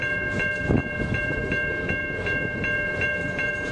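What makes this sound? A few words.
freight train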